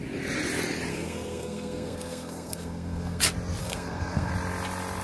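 An engine running steadily at an even pitch, with a few sharp knocks.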